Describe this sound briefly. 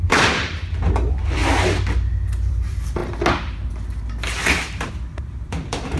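Dutchman hand snips cutting a circle out of sheet metal: a series of sharp snips at irregular intervals.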